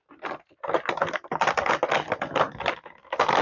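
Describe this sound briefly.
Stiff clear plastic clamshell packaging crackling and crinkling as it is cut and pulled apart with scissors. The sound comes as clusters of rapid clicks and crackles with short pauses between them.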